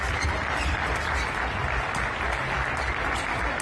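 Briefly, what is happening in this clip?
Applause in a large hall: a steady wash of clapping, with many sharper individual claps standing out.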